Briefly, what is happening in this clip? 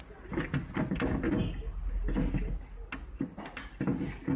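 Clear plastic door shelves of a Vestel No Frost refrigerator being handled.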